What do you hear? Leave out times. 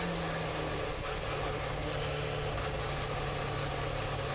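Rally car engine heard from inside the cabin, holding steady revs.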